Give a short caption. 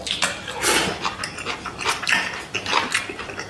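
Chopsticks clicking and scraping against a stainless steel bowl while eating.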